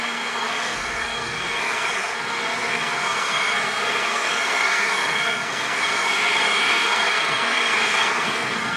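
Ryobi leaf blower running flat out: a steady rush of air with a high motor whine. It shuts off near the end, and a short burst follows just after.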